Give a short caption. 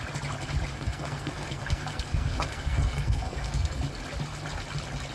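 Water trickling steadily into a koi pond, with intermittent low buffeting on the microphone.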